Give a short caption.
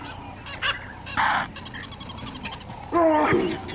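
Impala alarm snorts.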